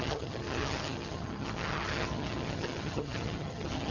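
Soft brushing and rustling of dry leaves on a concrete floor, in swishes about a second apart, over a steady low background rumble.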